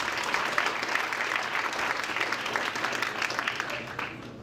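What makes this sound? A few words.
applause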